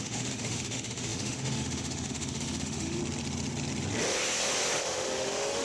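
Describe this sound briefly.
Dragster engine idling roughly at the starting line.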